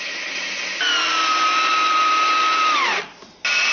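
A bandsaw runs steadily for about a second. Then a cordless drill drives screws in two runs: the first lasts about two seconds and drops in pitch as it stops, and a second, higher run starts just before the end.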